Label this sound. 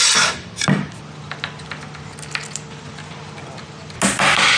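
trim router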